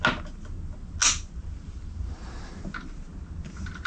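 A few sharp metal clicks from an adjustable locking spanner being worked on a fitting of a mountain-bike fork as it is tightened snug, the loudest about a second in.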